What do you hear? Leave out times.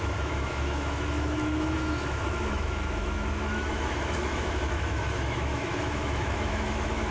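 A moving bus's engine and drivetrain heard from inside the bus: a loud, steady low drone with road rumble.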